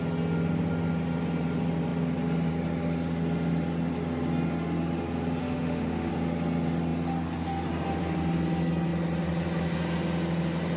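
Light airplane's piston engine and propeller running at takeoff power through the takeoff roll and lift-off, a loud steady drone whose tone shifts slightly about seven and a half seconds in.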